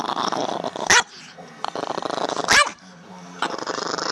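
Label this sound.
dog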